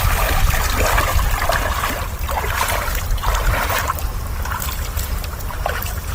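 Shallow pond water splashing and sloshing around a wading person's legs and a woven basket as the water drains from it, with irregular splashes that fade over the last few seconds as he steps out onto wet mud.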